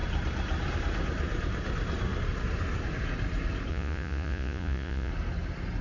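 Steady road-traffic engine noise as a loaded motorised cargo cart and then a truck drive past close by.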